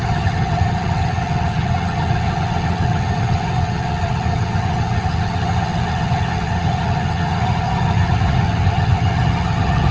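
Cummins 6.7 diesel of a Ram 5500 running steadily, with the steady whine of the IMT crane's hydraulics as the boom telescopes out. The low engine note wavers and grows a little louder over the last few seconds as the load changes.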